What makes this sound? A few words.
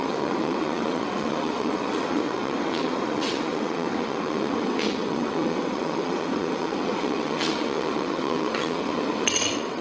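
hammer and anvil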